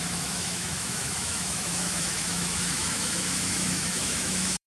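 Steady low hum of an engine running nearby over a steady rush of background noise. The sound cuts off abruptly to silence just before the end.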